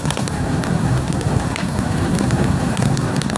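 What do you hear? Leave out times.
Steady crackling noise: a constant hiss with frequent irregular crackles and a low hum underneath.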